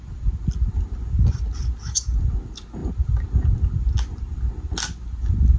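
Boiled crab shell being picked apart by hand close to the microphone: a handful of sharp cracking clicks over soft, low handling noise.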